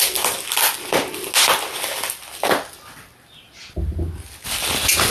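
Crinkly metallic plastic wrapping crackling and tearing as it is pulled open by hand, in a run of sharp crackles, a brief pause, then more crackling near the end. A soft low bump comes about four seconds in.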